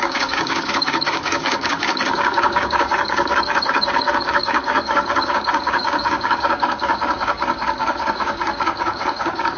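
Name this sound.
crank mechanism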